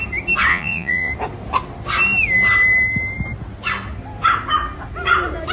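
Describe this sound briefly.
Small Chihuahua-type dogs yipping, with many short high whistle-like notes and two long held ones.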